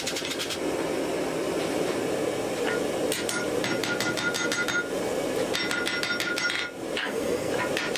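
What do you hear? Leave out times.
Hand hammer striking red-hot axe steel on an anvil in several quick runs of blows, the anvil ringing with each strike, over a steady rushing noise.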